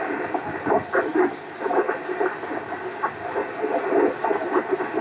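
Ham radio receiver audio: a weak, choppy voice from a distant station on single sideband, half-buried in static and fading in and out.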